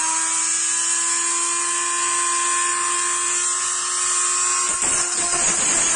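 Handheld rotary tool with a sanding bit, running free with a steady whine for about five seconds, then grinding more roughly as the bit goes back onto the coconut shell, sanding the inside of the bowl.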